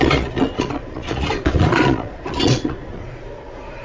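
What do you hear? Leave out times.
Small metal clicks and clinks of a Traxxas 380 brushless motor being handled and taken apart on a steel bench and vise.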